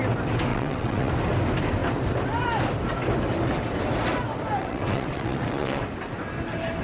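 Wooden roller coaster train rumbling and clattering along its track, with rapid clicks and knocks from the wheels on the rails. People's voices can be heard as well.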